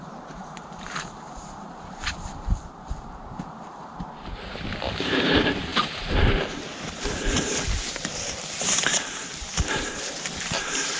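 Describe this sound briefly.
Footsteps and rustling through long dry grass and scrub as hunters climb a hillside, one hauling a stag carcass on his back.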